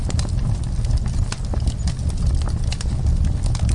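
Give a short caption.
Log fire burning in a fireplace.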